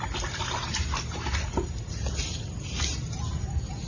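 Light rustling and scattered small clicks from hands handling cut orchid material, over a steady low background rumble and a thin, steady high whine.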